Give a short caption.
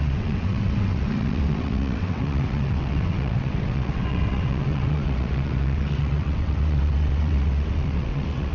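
Steady low background rumble of road traffic.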